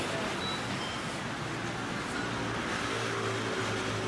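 Street traffic: a motor vehicle passing, its noise building to a peak about three seconds in over a steady low hum.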